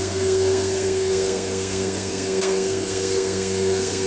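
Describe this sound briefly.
KONE hydraulic elevator travelling slowly upward, heard from inside the car: a steady hum from the hydraulic pump unit with a high hiss.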